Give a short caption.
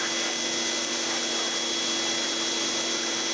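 Shop vac running in reverse as a blower, its hose blowing dust out of refrigerator condenser coils.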